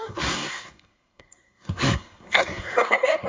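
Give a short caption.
A person's voice making short breathy gasps or puffs of breath.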